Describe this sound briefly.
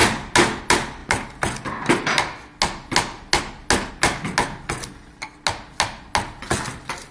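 Mallet striking the handle of a carving gouge as it cuts into a wooden chair leg.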